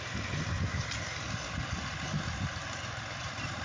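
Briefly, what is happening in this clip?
Diesel tractor engine running steadily as it pulls a fertilizer-applying implement through dry soil.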